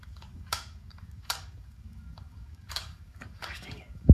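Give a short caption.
Plastic Rubik's cube clicking as its layers are turned by bare toes on a tile floor.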